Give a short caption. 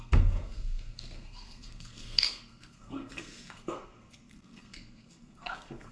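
Close-up eating sounds: chewing and lip-smacking with scattered clicks, and a plastic water bottle being handled and drunk from.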